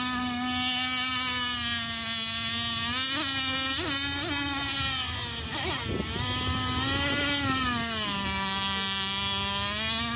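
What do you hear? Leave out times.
Radio-controlled speedboat's Zenoah two-stroke petrol engine running at speed.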